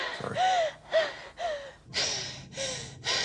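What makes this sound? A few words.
gasping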